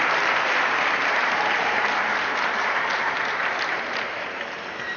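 Audience applauding after a figure skating program, the applause gradually dying away.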